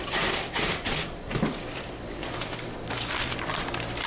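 Honeycomb kraft paper wrap rustling and crinkling as it is pressed into a cardboard box, with several crisp rustles in the first second and a half, then quieter handling.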